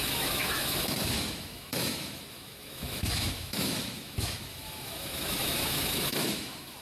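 Aerial firework shells bursting overhead: about seven loud, sharp bangs at irregular intervals, each trailing off in a short echo.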